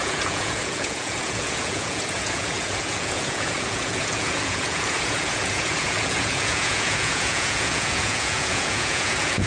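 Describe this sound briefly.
Heavy rain pouring down in a steady, even hiss.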